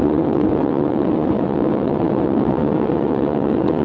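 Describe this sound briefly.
Steady drone of engine and tyre noise inside a vehicle cruising at motorway speed, with a faint hum of engine tones running under it.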